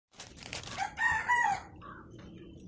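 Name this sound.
rooster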